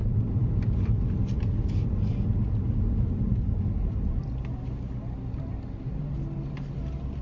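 Mercedes-Benz car driving slowly, heard from inside the cabin: a steady low rumble of engine and road noise, easing a little in the second half.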